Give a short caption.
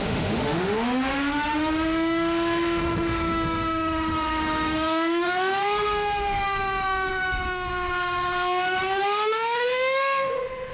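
Steamship Shieldhall's steam whistle blowing one long blast.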